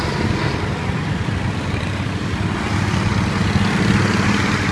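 Motorcycles and highway traffic passing below, a steady low engine rumble that grows louder about three seconds in as motorcycles come closer.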